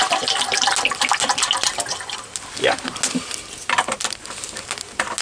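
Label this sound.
pouring water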